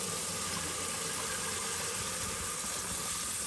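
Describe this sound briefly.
Water running steadily from a kitchen tap, splashing into a pot of cooked noodles over a plastic colander.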